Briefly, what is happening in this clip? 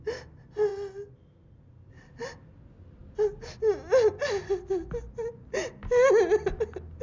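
A woman sobbing and whimpering with gasping breaths, a short lull.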